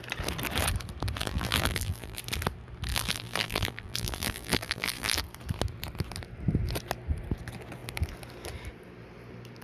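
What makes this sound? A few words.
rustling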